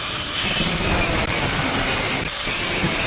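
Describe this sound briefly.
Electric angle grinder grinding the edges of a thick steel plate: a steady hissing grind with a high whine that wavers in pitch.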